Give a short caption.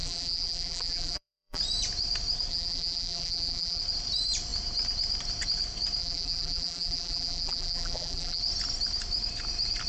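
Steady high-pitched insect chorus, a fast pulsing trill, with a faint steady hum beneath and a few scattered soft clicks.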